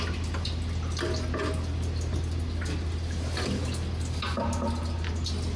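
Fuel dripping from a fuel filter left to drain, in irregular single drops that land with short ticks and brief plinks, over a steady low hum.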